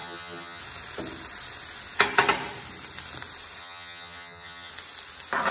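Food sizzling steadily on the hot steel flat-top of a Blackstone 22-inch tabletop griddle. Two sharp clatters come a little over two seconds in, and more clattering starts near the end.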